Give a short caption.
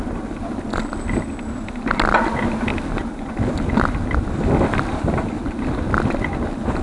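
Riding a bicycle over paving slabs: wind rushes over the camera's microphone with a steady low rumble, broken by a few sharp clicks and knocks as the bike rattles over bumps.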